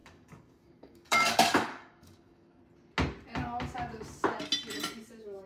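Metal kitchenware clattering at a counter: a loud clatter with a ringing clink about a second in, then a sharp knock about two and a half seconds in, followed by smaller clinks and handling noises.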